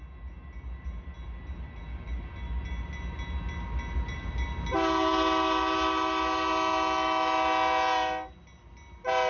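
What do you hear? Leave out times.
BNSF diesel freight locomotive horn sounding for a grade crossing.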